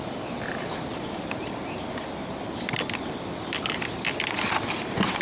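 Handling noise as a caught catfish is unhooked with pliers: over a steady outdoor background, a run of small clicks and rustles starts about halfway and grows busier.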